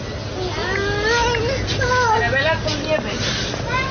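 A high-pitched voice-like sound, wavering up and down in pitch for about two seconds, over a steady low hum.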